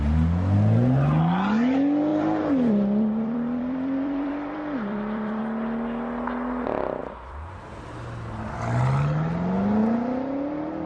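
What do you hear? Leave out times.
Two BMW M5 F90 twin-turbo V8 sedans accelerating hard one after the other.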